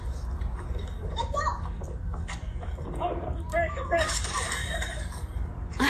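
Outdoor home-video soundtrack: a steady low rumble with faint voices of a man and young children, and a brief wider noisy rush a little after three and a half seconds in.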